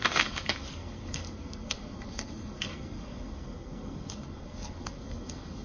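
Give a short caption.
A paper adhesive label peeled off its backing sheet.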